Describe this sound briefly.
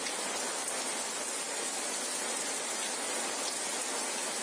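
Heavy rain falling, a steady, dense hiss that keeps on without a break.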